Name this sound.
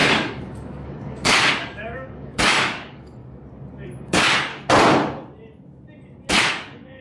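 gunshot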